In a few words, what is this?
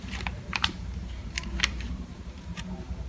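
clicks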